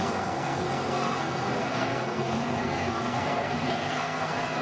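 Non-wing dirt sprint car engines running hard as the cars race around the track, a steady loud drone with pitches that shift slightly as the cars go through the turns.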